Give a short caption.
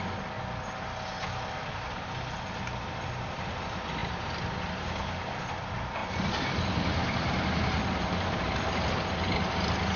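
Heavy diesel machinery running at a gravel quarry, excavator and dump truck engines over a steady whine from the conveyor and screening plant.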